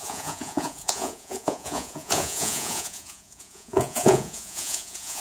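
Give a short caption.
Plastic bubble wrap and cardboard packaging rustling and crinkling, with many small irregular handling clicks, as a radio-control transmitter is taken out of its box and unwrapped.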